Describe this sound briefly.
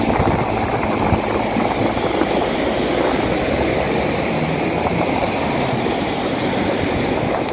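Vehicles driving through a flooded road: steady engine noise mixed with the wash of tyres pushing through floodwater.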